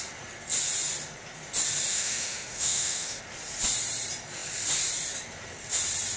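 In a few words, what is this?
saw sharpener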